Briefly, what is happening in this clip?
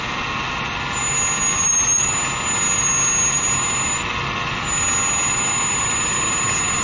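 High-voltage power supply energising an ion lifter at close to twenty kilovolts: a thin, high-pitched whine from its driver circuit that wavers slightly in pitch, over a steady hiss.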